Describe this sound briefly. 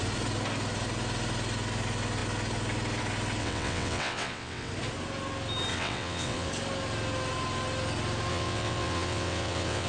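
Miniature tracked car-recovery machine running steadily as its lifting arms slide under a parked car, a constant engine hum with faint whining tones that shift now and then.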